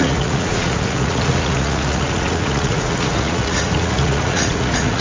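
Beef jangjorim bubbling and sizzling in its soy-and-sugar braising liquid in a frying pan as the sauce reduces: a steady hiss, with a few faint light clicks in the second half.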